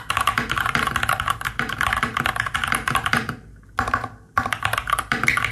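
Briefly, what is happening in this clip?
Fast continuous typing on an FL-Esports MK870 mechanical keyboard with a steel plate, Gateron Milky Brown tactile switches and Sky Dolch PBT keycaps: a dense stream of key clacks, broken by a few brief pauses.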